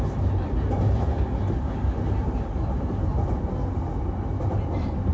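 JR East E233-3000 series electric train running: a steady low rumble of the wheels on the rails that holds an even level.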